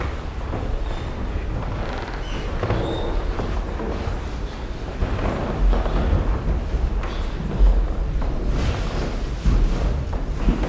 Sanssouci, Potsdam, Germany - walk
slow walk through rooms with different kind of wooden floors and parquet, aroundgoers and their steps, whisperings, plastic raincoats and plastic bags for umbrellas
Brandenburg-Südwest-Südost, Brandenburg, Deutschland